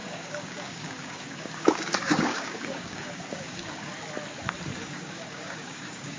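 Dog's paws slapping and splashing in pool water, a quick cluster of splashes about one and a half seconds in, over a steady trickle of moving water.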